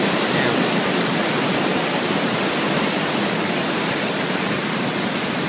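Steady rush of churning floodwater from a creek in flash flood, surging through fallen branches and debris.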